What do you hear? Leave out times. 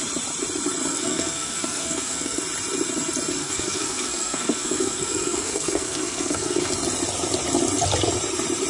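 Kitchen tap running, a thin stream of water splashing into a mug in the sink.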